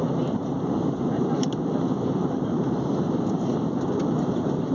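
Steady cabin noise of a jet airliner in cruise: engine and airflow noise heard from inside the cabin, a constant deep rush.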